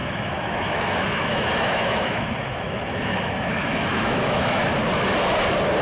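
Lockheed Martin F-35B's Pratt & Whitney F135 engine and shaft-driven lift fan running in STOVL hover mode, a dense, steady jet noise that grows gradually louder as the aircraft draws nearer.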